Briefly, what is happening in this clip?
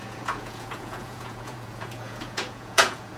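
Plastic ventilator breathing-circuit parts clicking and knocking as they are handled and fitted together: a handful of separate clicks at uneven spacing.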